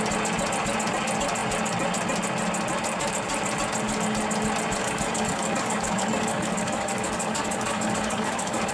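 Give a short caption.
Restored Guyot type C stationary engine running steadily, with a rapid, even knocking beat.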